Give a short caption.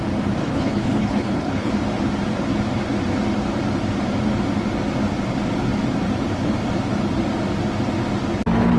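Steady low ambient rumble and hiss with a faint hum.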